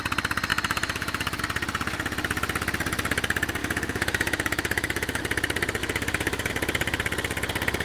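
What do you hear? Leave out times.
Single-cylinder diesel engine of a riding power tiller with steel cage wheels running steadily under load as it works a rice paddy, a constant low engine hum.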